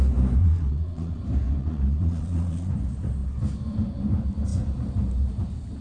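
Tram running along the track, heard from inside the passenger car: a steady, loud low rumble from the wheels and running gear, with a few faint clicks and rattles.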